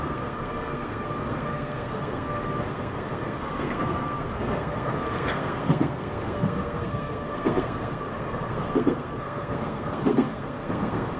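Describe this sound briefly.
Nankai 6000 series electric train, heard aboard its motor car, running at a steady speed: a constant whine from the Mitsubishi traction motors and gears over the rumble of the wheels.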